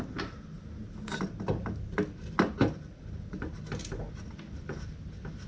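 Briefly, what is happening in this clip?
Scattered clunks and taps of a motorcycle swingarm and its pivot spacers knocking against the frame as it is worked into place.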